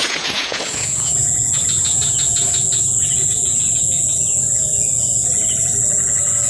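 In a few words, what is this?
insects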